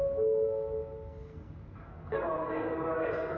Fitjar, Norwegen - Storholmen, ferry departure
Inside the ferry from Storholmen to Hahljem after the start. A short announcement floowed by the engine sound and followed by a another norwegian annnouncement. Then car alarm signs initiated by the shaking of the boat.
international sound scapes - topographic field recordings and social ambiences